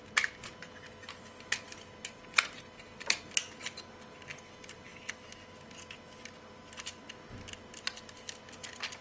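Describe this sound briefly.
Plastic parts of a Transformers Sixshot toy clicking and clacking irregularly as it is transformed by hand.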